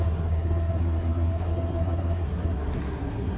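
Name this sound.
bus engine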